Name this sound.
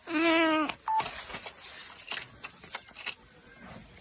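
gosling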